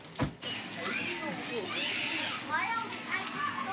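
Young children's voices chattering and calling out in high, lively tones, after a short thump about half a second in.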